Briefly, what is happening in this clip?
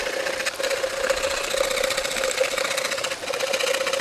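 The wood saw of a Victorinox Huntsman Swiss Army knife, worked like a file across a raw cow horn: continuous rapid rasping strokes that flatten the horn's bumps, with a few brief pauses.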